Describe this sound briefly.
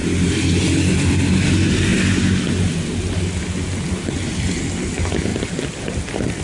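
Steady heavy rain falling on foliage and wet ground, with scattered drips.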